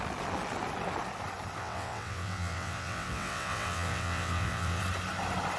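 Kubota DC70 combine harvester running steadily as it cuts and threshes lodged rice, its diesel engine giving a steady low hum that strengthens about two seconds in.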